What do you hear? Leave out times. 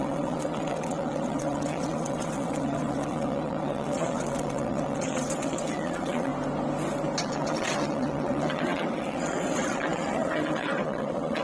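JCB 3DX backhoe loader's diesel engine running steadily under load as the backhoe digs and swings.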